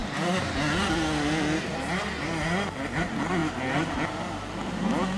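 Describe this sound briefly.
Off-road dirt bike engines revving, the pitch repeatedly rising and falling as the bikes accelerate and shift.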